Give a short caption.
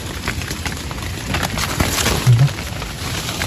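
Rustling and footsteps in wet leaf litter on a forest floor, with scattered crackles and ticks of leaves and twigs being stepped on and brushed.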